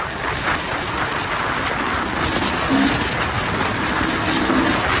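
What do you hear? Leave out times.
2023 KTM 300 EXC single-cylinder two-stroke dirt bike engine running under way, mixed with a steady rushing noise of wind over the microphone.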